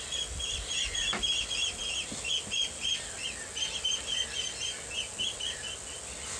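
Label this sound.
bird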